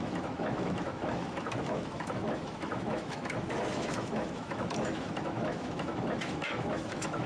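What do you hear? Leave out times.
Forging presses and dies at work on hot steel, a dense, unbroken clatter of overlapping metallic knocks and machine noise.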